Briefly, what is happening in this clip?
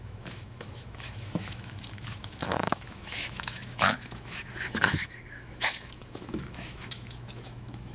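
An 11-week-old pug puppy scrabbling about right at the camera on a hardwood floor: scattered clicks and knocks.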